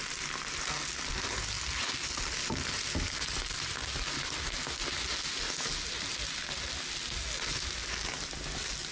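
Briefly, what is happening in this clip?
Egg and bread frying in a nonstick pan, a steady sizzle with a plastic spatula scraping and tapping against the pan now and then.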